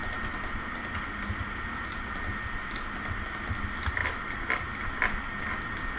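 Light, irregular clicking of a computer keyboard and mouse as shortcut keys are pressed, over a faint steady high-pitched hum.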